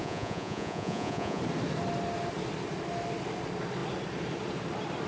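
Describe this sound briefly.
Wind buffeting the microphone over a steady outdoor harbour rush.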